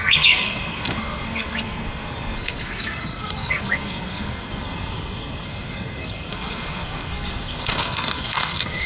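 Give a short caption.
Small birds chirping in the background.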